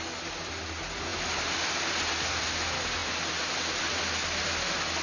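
Torrential rain in strong wind pouring onto the roofs: a dense, steady rushing hiss with a low wind rumble underneath.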